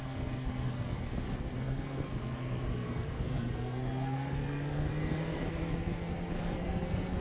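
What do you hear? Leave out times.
Sport motorcycle engine running under way, with wind noise. The engine note climbs and eases several times as the throttle is opened and closed.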